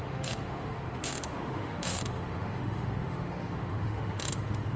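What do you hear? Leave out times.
Ratchet wrench clicking as it is worked on a bolt in the engine bay, in short clicks at uneven intervals.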